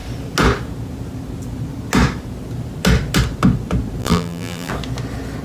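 A raw egg being knocked against a hard surface to crack it: about six sharp taps spaced irregularly over a few seconds. The taps are not hard enough to break the shell.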